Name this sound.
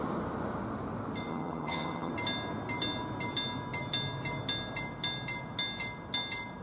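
crossing bell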